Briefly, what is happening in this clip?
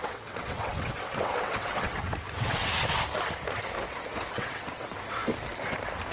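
Hoofbeats of a Percheron-Appaloosa cross horse being ridden on sand footing.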